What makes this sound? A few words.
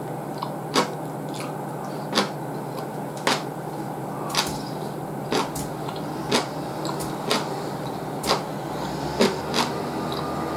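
eating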